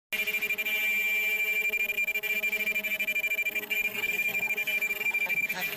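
Non-woven bag bottom ultrasonic welding machine running, giving off a loud, steady high-pitched whine that holds unchanged.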